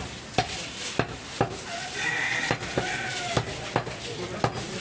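A butcher's cleaver chopping goat meat on a wooden chopping block: about nine sharp chops at an uneven pace of roughly two a second.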